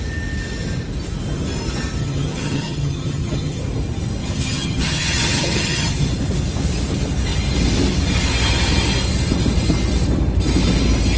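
Diesel-hauled freight train rolling by with a heavy low rumble, its wheels faintly squealing and clattering on the rails, growing louder about halfway through with bursts of high hiss.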